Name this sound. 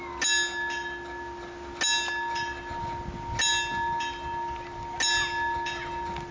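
crossing bell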